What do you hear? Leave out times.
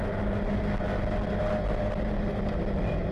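1971 Ford Capri 2.0-litre race car's engine running hard at high revs, loud and steady, heard from inside the cockpit.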